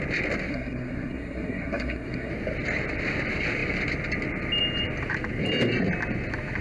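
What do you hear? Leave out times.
Fire engine running steadily alongside, with scattered small knocks of equipment being handled.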